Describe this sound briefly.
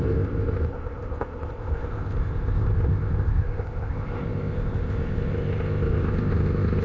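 TVS Apache RTR 160's single-cylinder four-stroke engine running at low road speed, its note falling and rising again several times as the rider works the throttle.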